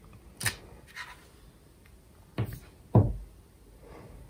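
A few short, soft clicks and knocks as a clear acrylic stamp block is lifted from the card stock and set down on the craft mat, the loudest knock a little past three seconds in.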